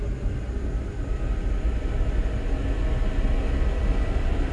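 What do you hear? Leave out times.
Film-score drone.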